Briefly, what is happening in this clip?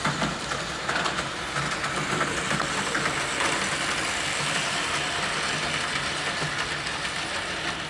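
Märklin HO-scale model trains running on the layout: a steady electric motor hum and wheel noise on the track, with occasional sharp clicks.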